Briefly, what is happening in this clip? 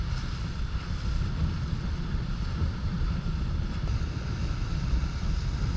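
Suzuki outboard motor running steadily as the boat moves under way, with wind buffeting the microphone and water rushing past the hull.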